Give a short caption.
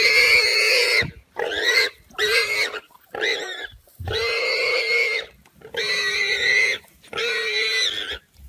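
An animal crying out in repeated squeals.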